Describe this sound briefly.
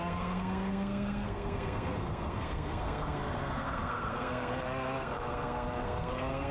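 Rotax Max two-stroke kart engine heard from on board, revving up through the gears.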